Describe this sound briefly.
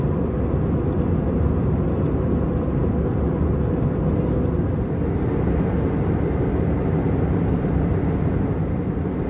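Steady cabin noise inside an Airbus A319 airliner: an even, low rush of engine and airflow noise with no breaks.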